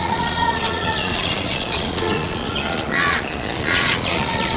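Crows cawing some distance off, with two short, harsh caws about two and a half and three and a half seconds in, over a faint steady outdoor background.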